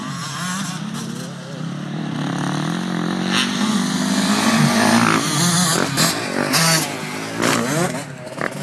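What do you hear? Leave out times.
Motocross dirt bikes racing around a dirt track, their engines revving up and down in pitch as the riders go through the gears and pass.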